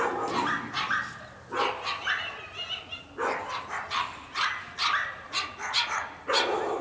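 Dog barking in a rapid series of short barks, two or three a second, with a brief lull about three seconds in.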